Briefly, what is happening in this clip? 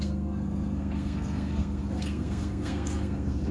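Someone chewing a mouthful of roast butternut squash: faint, soft mouth clicks and squishes scattered over a steady low hum.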